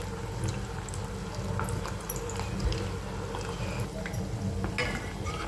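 Potato-and-pea cutlets deep-frying in hot oil: a steady fizzing bubble with scattered small crackles, and one sharper click about four and a half seconds in.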